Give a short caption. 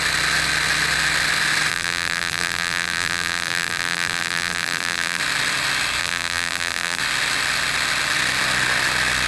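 Electric Align T-Rex 700E RC helicopter in flight, heard from a camera mounted on the machine: a loud, steady whine of the motor and drive gears over a low rotor hum.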